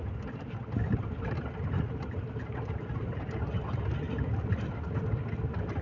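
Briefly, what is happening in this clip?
Open safari jeep driving along a dirt forest track: steady engine and road rumble.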